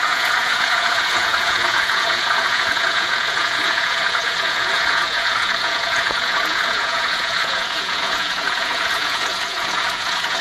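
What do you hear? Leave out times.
Hot cooking oil sizzling and bubbling in a wok as a whole deep-fried chicken is lifted out with a wire strainer.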